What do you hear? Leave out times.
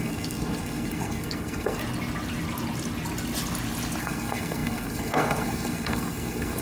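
Raw breaded chicken drumsticks going into a pot of hot cooking oil, with faint sizzling and crackling over a steady low hum.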